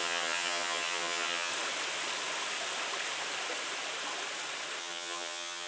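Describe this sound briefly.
A shallow stream cascading in small falls over flat bedrock.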